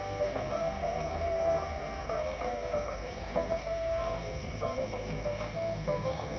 Rue Alsace Corre, Cilaos, Réunion - 20200313 210126 hystérie électorale CILAOS
hystérie électorale CILAOS ÎLE DE LA RÉUNION, enregistrée au smartphone.